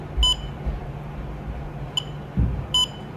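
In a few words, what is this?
pulse oximeter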